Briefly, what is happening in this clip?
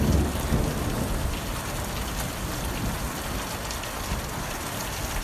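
Heavy rain falling steadily, with low rolls of thunder.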